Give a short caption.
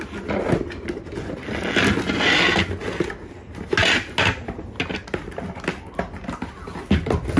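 Cardboard and plastic toy packaging being unpacked by hand: rustling, crinkling and tearing, with scattered clicks and knocks of plastic parts.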